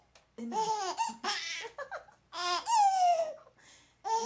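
Four-month-old baby laughing in four or so bursts of high-pitched squeals. The longest squeal, a bit under three seconds in, falls in pitch.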